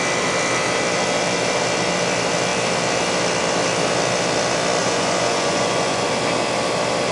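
Outdoor air-conditioning condensing unit running steadily just after start-up in cooling mode: its Copeland Compliant Scroll compressor and condenser fan, heard up close with the service panel off. A constant whirring noise with a faint steady whine, no change in speed.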